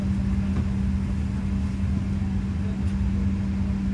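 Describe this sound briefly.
Steady low drone inside a Boeing 777-200ER's passenger cabin during pushback, with a constant hum-like tone through it.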